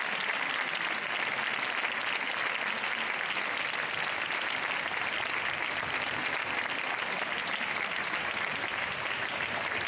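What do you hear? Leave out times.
Audience applauding: steady, dense clapping that goes on without a break.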